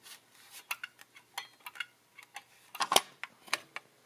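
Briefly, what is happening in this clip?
Homemade spring-loaded steel latch and sheet-metal scooter side cover handled by hand: scattered metallic clicks, clinks and scrapes.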